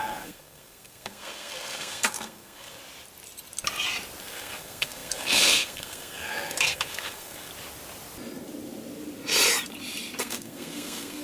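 Sukiyaki simmering in a pot while food is ladled out into a small metal bowl: utensils scrape and clink against the metal pot and bowl several times over a steady simmering hiss, the loudest clinks about halfway through and near the end.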